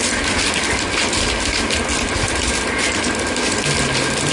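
Dried yellow maize being shelled by hand: a steady, irregular patter of small clicks as kernels are twisted off the cobs and drop onto a pile of loose grain.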